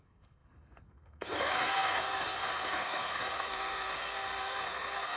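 Cordless electric chainsaw spinning up about a second in, then running at a steady pitch as it cuts through a tree branch stub, stopping just at the end.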